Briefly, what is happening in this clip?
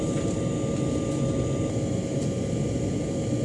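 Cabin noise inside an Embraer 195 airliner taxiing: a steady rumble of the engines and wheels.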